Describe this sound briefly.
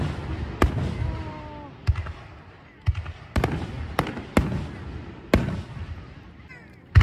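Japanese aerial firework shells launching and bursting close by.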